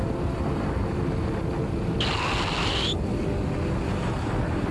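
Steady rumble of a vehicle on the move, with wind on the microphone. About two seconds in, a high tone sounds over it for about a second.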